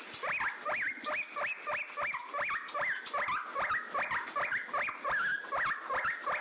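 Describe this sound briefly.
Guinea pig wheeking.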